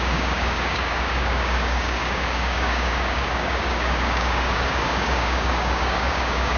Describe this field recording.
Tourists, Sound of the waves, At the beach, Zoom H2n MS +XY